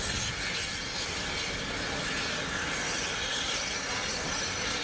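Passenger carriages of a steam train rolling along the track, a steady rumble of wheels on rails.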